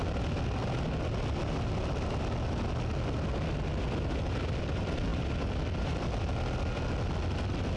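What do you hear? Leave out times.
Loud wind rush on the microphone of a camera riding a vehicle down a mountain road, with an engine running underneath.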